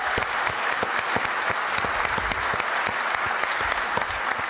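Audience applauding steadily, a dense sound of many hands clapping, with single nearer claps standing out at a steady rhythm.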